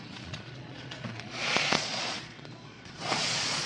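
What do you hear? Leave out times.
Clear plastic stretch wrap crinkling and rustling as it is handled around a cardboard box, in several swells.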